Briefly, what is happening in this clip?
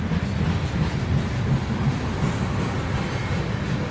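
Freight train cars rolling steadily past: the continuous rumble of steel wheels running on the rails.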